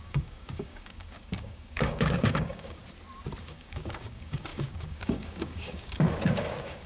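Knocks and scuffs of someone climbing a wooden ladder, hands and feet striking the rungs. Louder clusters of thumps come about one and a half seconds in and again about six seconds in.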